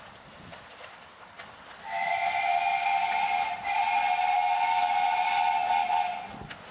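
The whistle of the 15-inch-gauge steam locomotive 'Fox': one long shrill blast, starting about two seconds in, with a brief break near the middle. It sounds over the quieter running of the approaching engine.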